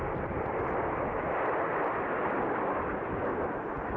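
Jet noise from a formation of Dassault/Dornier Alpha Jets with Larzac turbofan engines, heard from the ground as a steady, loud rushing sound with a low rumble underneath.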